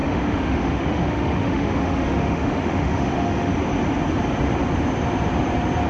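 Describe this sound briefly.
Running noise inside a Nagoya Municipal Subway 6050-series car: a steady rumble of wheels on rail and traction gear.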